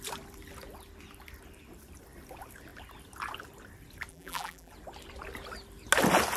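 Water splashing: after a quiet stretch with only a few faint chirps, a sudden loud rush of splashing water starts about five and a half seconds in.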